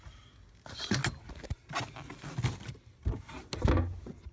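Carpeted boat storage compartment lid being handled and shut: a series of knocks, rubs and scrapes, with the loudest thump about four seconds in as the lid closes.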